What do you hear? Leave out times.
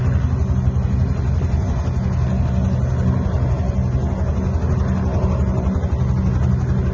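Ambulance helicopter running on the ground with its turbine engine and rotors turning, a steady even noise with a constant low hum that doesn't change.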